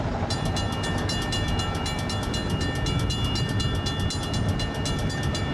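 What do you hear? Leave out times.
Low rumble of approaching EMD SD38-2 diesel locomotives grows louder.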